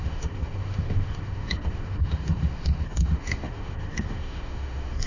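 Computer keyboard keystrokes: faint, irregular clicks as a word is typed.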